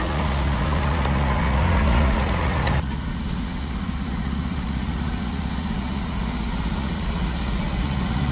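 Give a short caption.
Kubota compact tractor's diesel engine running steadily as the tractor drives along a woodland trail, dragging a rear box blade through leaves and debris.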